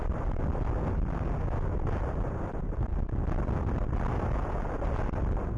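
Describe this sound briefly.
Wind buffeting the microphone of a camera carried on a moving road bicycle: a loud, steady, deep rush of noise that does not let up.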